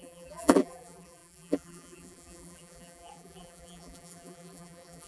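Two sharp knocks about a second apart, the first the louder, from small parts and an oil bottle being handled on a plastic tabletop, over faint bird calls in the background.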